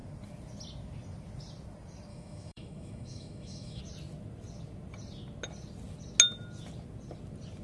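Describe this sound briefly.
Small birds chirping over a steady low background.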